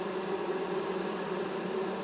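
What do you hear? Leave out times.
Many bees buzzing inside a beehive: a dense, steady hum.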